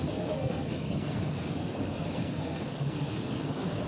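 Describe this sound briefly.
Bumper car driving around the rink: a steady, loud rolling and motor noise from the moving car.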